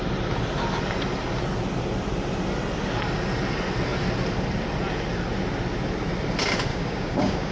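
Jeep Wrangler engines running at crawling speed on a rocky off-road trail: a steady low rumble under a rushing noise. A short hiss comes about six seconds in.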